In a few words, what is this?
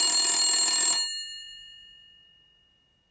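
telephone bell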